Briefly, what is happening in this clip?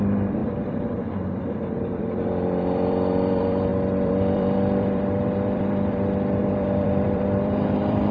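Motorcycle engine under way.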